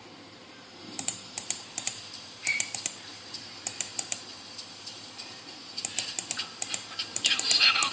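Computer keyboard being typed on: irregular clicks in quick clusters. A wavering high-pitched sound comes in near the end.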